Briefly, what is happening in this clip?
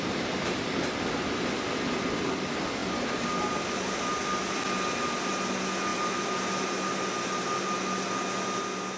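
An electric train passes close by with rolling wheel noise.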